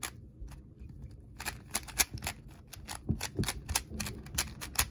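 QiYi MS 3x3 magnetic speed cube being turned by hand, its plastic layers clicking sharply as they turn. The clicks are sparse at first, then come several a second from about one and a half seconds in.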